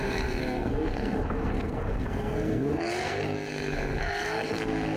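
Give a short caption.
A drift car's engine revving hard, its pitch rising and falling again and again, with tyres squealing.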